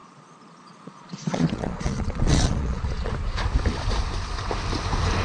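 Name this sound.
fish splashing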